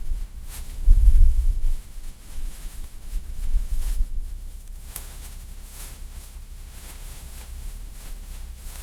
Something moving through the bushes
Something ( my dog ) following you through the bush not so subtly
bushes, nature, scrub, stalker